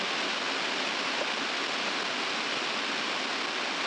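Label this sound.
rushing noise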